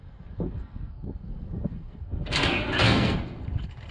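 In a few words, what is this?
calf hooves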